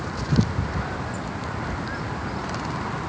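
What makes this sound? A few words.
songbird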